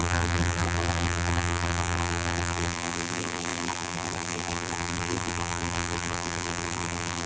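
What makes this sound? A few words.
tractor engine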